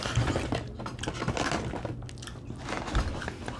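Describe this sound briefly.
Close-up chewing and munching of french fries, with crackles of the paper fry bag as a hand reaches in for more.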